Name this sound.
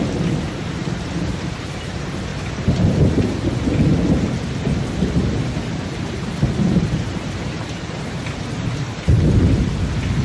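thunderstorm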